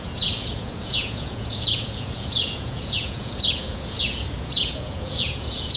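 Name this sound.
bird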